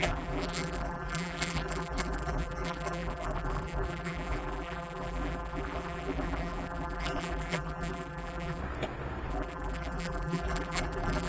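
Industrial single-needle sewing machine running: a steady motor hum, with runs of rapid clicking as it stitches fabric strap strips, near the start, about two-thirds through and near the end.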